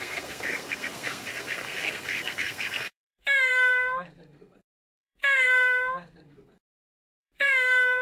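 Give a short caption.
A crowd of birds calling over one another, cut off abruptly.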